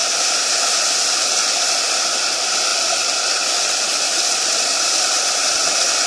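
Whitewater rushing steadily as a river weir's stopper churns, heard close at water level. Near the end a person gives a brief high-pitched call over it.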